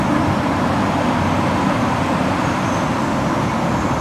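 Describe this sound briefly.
Steady hum of road traffic.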